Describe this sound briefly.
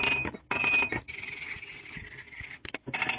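Stick arc welding on a steel frame.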